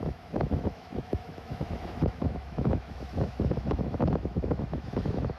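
Wind buffeting a phone microphone in a moving car, in rapid irregular gusts, over a steady low road rumble.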